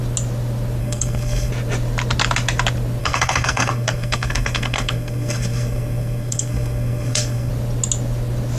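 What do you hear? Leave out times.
Typing on a computer keyboard: scattered single key clicks.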